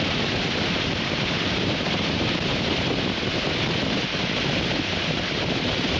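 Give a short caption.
Steady wind rush over the microphone of a 2003 Harley-Davidson V-Rod motorcycle on the move, with the bike's running noise underneath and no change in speed.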